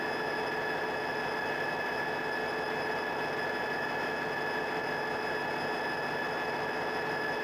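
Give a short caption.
CSX diesel freight locomotive running steadily close by, a loud even engine sound with a constant high whine.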